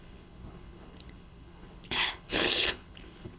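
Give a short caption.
A person eating by hand close to the microphone: chewing and mouth noises, with about seven short hissy bursts spread through.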